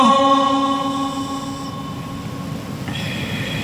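A male reciter's long held note of Quran recitation ends a moment in with a short downward slide. Its echo dies away over the next second or so in a large, reverberant hall, leaving a low room murmur.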